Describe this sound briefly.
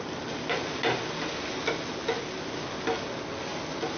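Chopped onion, curry leaves and tomato sizzling in oil on a flat griddle pan while being stirred.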